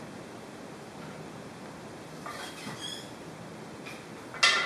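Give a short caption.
Intermittent sharp knocks and clinks of wooden dowel rods and quarter-round strips being handled against the aluminium extrusion of a homemade mesh-stretching frame, about eight in all.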